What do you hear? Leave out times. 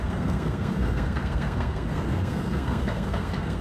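R160 New York subway train running past on an elevated express track, its wheels and cars making a steady, loud rail rumble as the cars go by.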